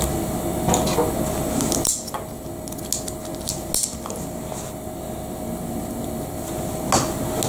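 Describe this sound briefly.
Plastic LEGO bricks clicking as they are pressed and snapped together, with loose pieces being handled and clattering on a wooden table; sharp clicks come irregularly, a few much louder than the rest.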